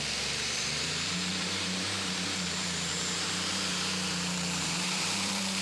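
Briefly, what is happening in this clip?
Modified pulling tractor's engine at full throttle pulling the sled.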